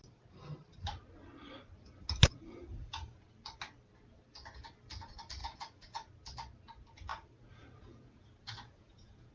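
Computer keyboard keys tapped in short, irregular runs, with one louder click about two seconds in.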